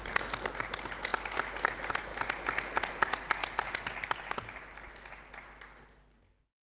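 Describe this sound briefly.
Audience applauding, many hands clapping densely.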